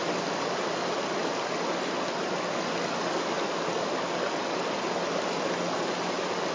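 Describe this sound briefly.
Mountain stream running over rocks: a steady, even rush of water.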